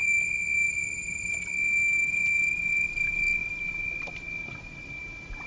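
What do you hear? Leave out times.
A loud, high-pitched squeal that starts abruptly and holds one steady pitch.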